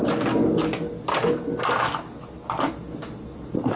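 Handling noise: a few separate light clicks and knocks, about four in all, as objects are picked up and moved about on a table.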